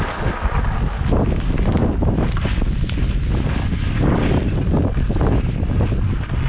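Heavy wind rumble on the microphone of a head-mounted camera while skiing fast, with repeated scraping hiss of skis carving over hard, choppy, thinly covered snow.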